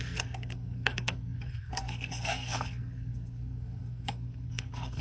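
Craft knife blade picking and scraping at a small cardboard box and its plastic hang tab to cut it open: irregular sharp ticks and clicks with a brief scratching stretch about halfway through.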